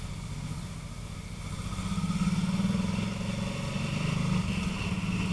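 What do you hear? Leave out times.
Motorcycle engine running at low road speed, heard muffled through a waterproof camera case on the rider's helmet.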